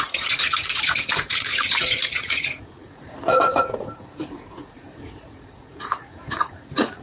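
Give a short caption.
Metal fork whisking a milk mixture in a glass bowl.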